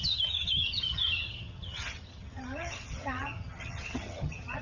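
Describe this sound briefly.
Woodland songbirds singing, with several short, quick descending trilled phrases, over a steady low rumble.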